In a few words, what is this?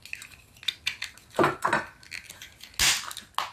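plastic case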